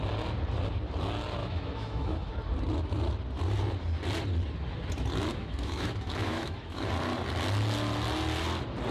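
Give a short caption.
Bandit monster truck's supercharged V8 engine revving hard, rising and falling again and again as the truck is driven over the dirt jumps.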